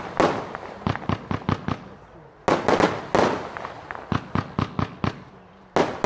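Consumer firework battery firing a shot about every three seconds. Each shot bursts in a cluster of sharp bangs, followed by a fading run of smaller crackles.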